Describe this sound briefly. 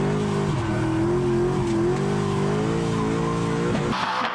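Supercharged Ford Mustang drift car drifting, its engine revs rising and falling over and over as the throttle is worked, over tyre squeal.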